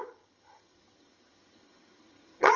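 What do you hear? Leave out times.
Dog barking in single sharp barks.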